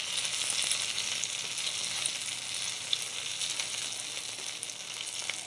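Caramelized onions sizzling faintly in bacon fat on a cast-iron griddle while metal tongs turn them, with scattered small crackles. The sizzle fades out near the end.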